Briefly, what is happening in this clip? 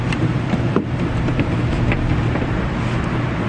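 Steady low mechanical hum with sharp plastic clicks and knocks, about half a dozen.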